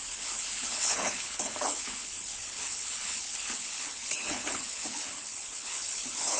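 Onions and tomatoes sizzling in oil in a kadai while a metal slotted spoon stirs them, scraping against the pan now and then. The onion-tomato masala is being sautéed down until soft.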